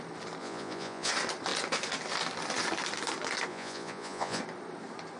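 Hard plastic clicking and rattling as a clear plastic parts case is opened and the small toggle switches inside are handled: a quick run of small clicks starting about a second in and lasting about three and a half seconds.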